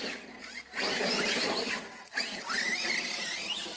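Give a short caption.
Electric RC car's motor and drivetrain whining, the pitch repeatedly rising and falling as it speeds up and slows down, with a few sharp knocks from the car.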